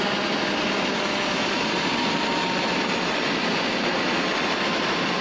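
Angle grinder with a 2.5 mm cutting disc cutting a slot between the blades of a Hastelloy X nickel-alloy turbine wheel blank: a steady, harsh grinding noise with a faint motor whine.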